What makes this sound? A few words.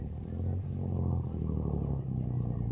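boat engine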